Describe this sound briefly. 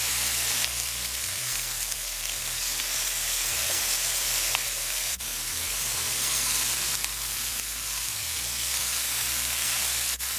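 Sliced bitter melon (karela) with shrimp and onion frying in oil in a nonstick pan: a steady sizzle, with a wooden spatula stirring through it now and then.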